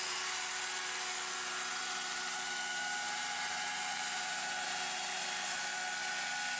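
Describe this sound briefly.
Large radio-controlled scale model of an NH90 helicopter flying: a steady whine of its drive and rotors with several held tones.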